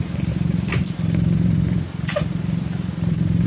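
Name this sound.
cat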